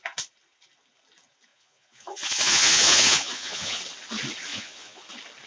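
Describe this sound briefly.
Shallots and dried red chillies frying in hot oil in a nonstick wok for a tempering. A few faint pops come first.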